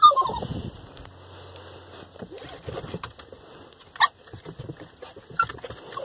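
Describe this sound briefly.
Small Pomeranian-type dog whimpering in short high cries.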